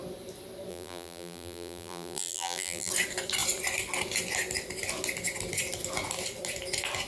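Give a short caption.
Metal fork and spoon clinking and scraping against a ceramic plate as spaghetti is twirled.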